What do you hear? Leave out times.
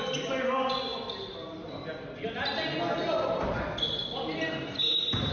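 Basketball bouncing and players' indistinct shouts during a game, echoing in a large sports hall.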